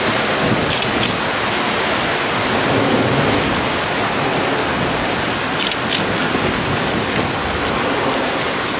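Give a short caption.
Steady hiss of light rain, with a few faint ticks.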